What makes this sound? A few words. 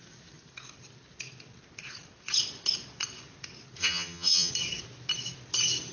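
metal bowl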